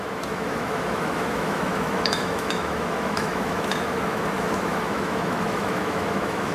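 Halved river prawns sizzling steadily over a charcoal grill as prawn tomalley is spooned onto them, with a few light clicks of a spoon against a bowl partway through.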